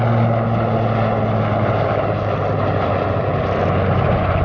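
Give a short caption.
Eurocopter AS532UL Cougar (Super Puma) military helicopter flying past.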